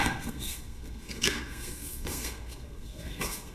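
Cardboard camera box being opened by hand: a series of short scraping and rubbing sounds as the flaps are worked loose and the lid is lifted.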